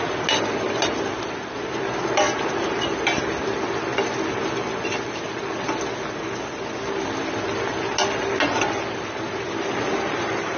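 Metal spatula knocking and scraping against an aluminium wok while a coconut-milk stew is stirred: a few sharp clinks, the loudest about half a second in and another pair near the end, over the low steady sound of the pot simmering.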